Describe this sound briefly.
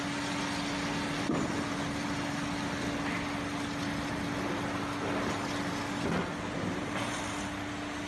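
GZ4233 double-column horizontal band saw running on a clamped bundle of steel bar stock, a steady machine hum over a haze of cutting and shop noise.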